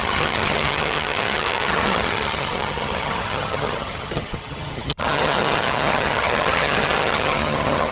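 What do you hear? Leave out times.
Small waves breaking and washing up onto a sandy beach.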